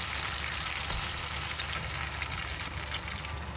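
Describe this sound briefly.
Chopped toon sprouts beaten with egg hitting hot oil in a nonstick frying pan: a loud sizzle that starts suddenly and keeps frying. A wooden spatula stirs and scrapes through the mixture with light knocks.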